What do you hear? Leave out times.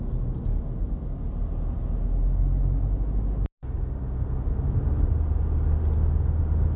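Road noise inside a moving car: a steady low rumble of tyres and engine at cruising speed.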